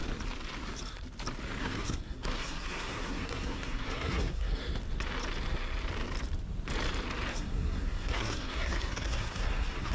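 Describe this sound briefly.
Wind buffeting the GoPro's microphone while a 170mm enduro mountain bike rides fast down dirt singletrack. Under the wind rumble are the noise of tyres on the trail and frequent sharp clatters as the bike hits bumps.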